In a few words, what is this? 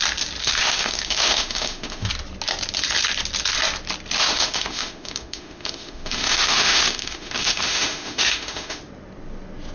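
foil wrapper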